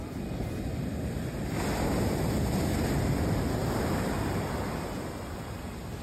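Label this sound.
ocean waves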